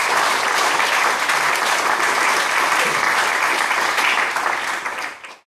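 Audience applauding: many hands clapping steadily, fading out and cutting off near the end.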